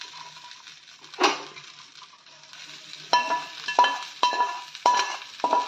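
Hot oil tempering with mustard seeds and curry leaves sizzling faintly as it hits coconut chutney, fading away. A single knock comes about one and a half seconds in. From halfway on, a steel spoon scrapes and clinks against the metal kadai about five times, each stroke ringing.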